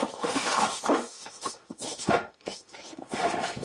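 Rustling and knocking of packaging as the Tesla Gen 3 Wall Connector and its heavy coiled charging cable are lifted out of the cardboard box, with one sharp knock about two and a quarter seconds in.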